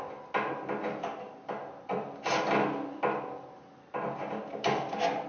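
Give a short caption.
Cordless drill/driver tightening the screws of a garbage disposal's three-bolt sink mounting assembly: repeated short runs of driving, each with sudden metal clanks and ringing from the mounting ring.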